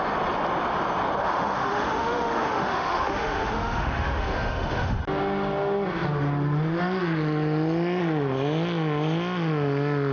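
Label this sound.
race car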